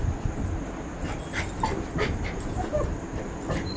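Small dogs playing on a bed: a few short, faint whimpers and yips among the scuffling of paws and bodies on the bedding.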